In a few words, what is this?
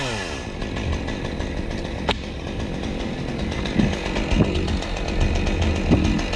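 chainsaw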